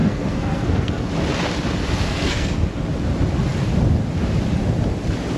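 Wind buffeting the microphone over the wash of sea water around a sailing schooner, with a swell of hissing water about one and a half to two and a half seconds in.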